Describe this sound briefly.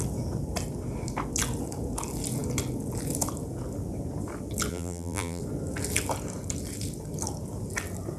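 A person chewing mouthfuls of rice and curry eaten by hand, with many small wet mouth clicks and smacks. Fingers mix rice on a metal plate between mouthfuls.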